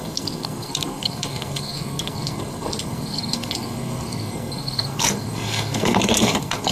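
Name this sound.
ratchet wrench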